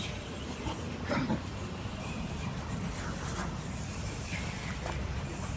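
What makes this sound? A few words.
monkey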